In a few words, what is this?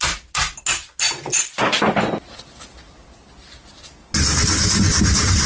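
hand tool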